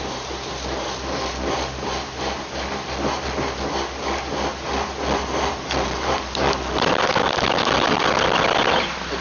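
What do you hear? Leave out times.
Genting Skyway gondola cabin riding the cable: a steady hum runs under a rattle of ticks.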